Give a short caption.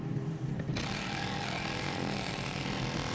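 Kubota mini excavator's diesel engine running steadily under work.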